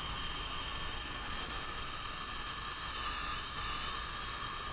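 A steady high-pitched hiss with no distinct events, the background noise of the dental operatory; the brush working in the screw channel is not heard separately.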